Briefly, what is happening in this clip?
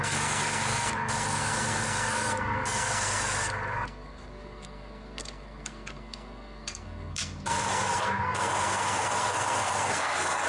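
Airbrush spraying paint in bursts.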